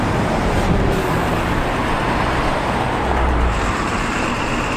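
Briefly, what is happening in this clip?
Steady road traffic noise with vehicle engines running.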